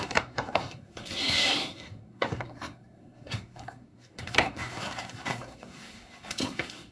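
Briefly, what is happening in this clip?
Potting soil being scooped and poured into a plastic flowerpot with a plastic trowel: irregular scrapes and knocks of plastic.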